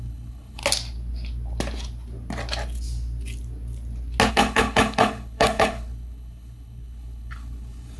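A spoon knocked against a plastic mixing bowl: one sharp knock about half a second in, then a quick run of about seven knocks near the middle, over a steady low hum.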